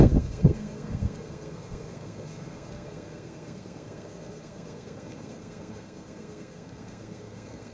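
Coloured pencil scratching faintly on paper as it shades. A loud low rumble at the start dies away about half a second in.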